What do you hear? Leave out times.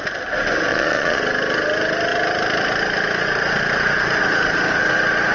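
Go-kart engine running close to the microphone as the kart laps the track, its pitch rising and falling as the throttle is worked through the corners.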